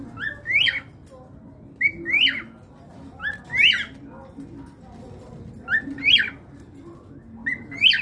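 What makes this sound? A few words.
cockatiel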